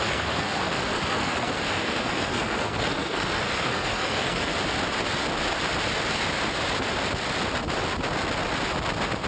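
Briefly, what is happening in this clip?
Steady, loud wind rush on the microphone of a camera mounted on a moving motorcycle, with the motorcycle's running mixed into it.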